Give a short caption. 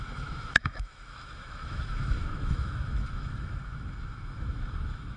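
Kayak paddle strokes and rushing river water, with wind rumbling on the microphone. A few sharp knocks stand out.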